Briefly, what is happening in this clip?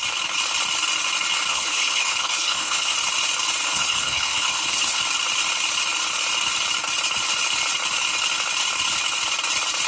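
Wilesco D6 toy steam engine running steadily under live steam, with a continuous hiss and the mechanical clatter of the belt-driven Forge Shop M61 workshop model.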